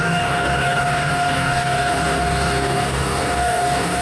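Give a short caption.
2010 Dodge Ram 4500 picker truck's engine idling steadily, with a steady whine laid over it.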